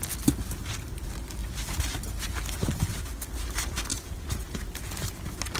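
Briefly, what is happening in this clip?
Newspaper crinkling and rustling under the paws of month-old rough collie puppies moving about their pen, with many small clicks and taps.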